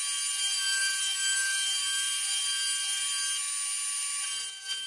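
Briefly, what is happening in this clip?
Bridgeport CNC milling machine's end mill cutting a round hole in a magnesium plate: a steady high-pitched machine whine, with a lower cutting tone that comes and goes as the cutter works around the bore.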